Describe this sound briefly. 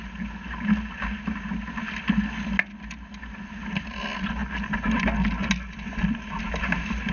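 Water rushing and splashing against a small sailing boat's hull as it sails fast through choppy water, with wind buffeting the microphone in a heavy low rumble. The sound surges and eases irregularly as the boat meets the waves.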